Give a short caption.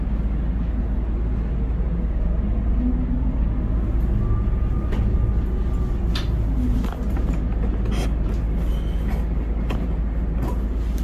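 Container crane operator's cab with steady machinery hum from the crane drives as the crane moves. Scattered clicks and knocks run through it.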